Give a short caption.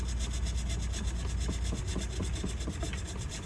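Foam-tipped swab scrubbing back and forth over an aluminium TV-mainboard heat sink, rubbing off old thermal paste, with a steady low hum underneath.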